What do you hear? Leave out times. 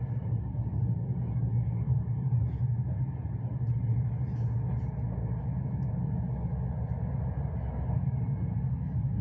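Intercity passenger train running at speed, heard from inside the carriage: a steady, loud, low rumble of wheels on the rails.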